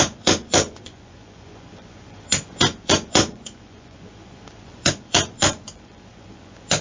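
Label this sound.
scalpel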